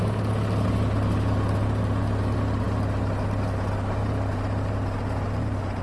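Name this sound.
tractor engine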